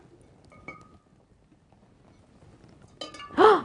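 An egg clinking faintly against a glass jar of water as it goes in, with a short ring about a second in. A woman's brief voiced exclamation follows near the end.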